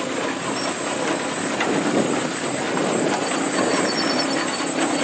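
Steam traction engine running as it drives off along a dirt track: a steady mechanical clatter with faint knocks.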